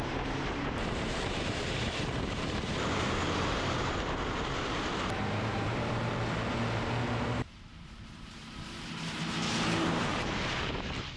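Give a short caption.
Ski-Doo Skandic snowmobile engine running steadily under way, heard from on board.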